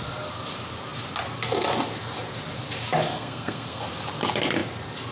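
Plastic sieve of cocoa powder and flour knocking lightly against a plastic mixing bowl a few times as it is handled and begins to be shaken for sifting, the loudest knocks about one and a half and four and a half seconds in.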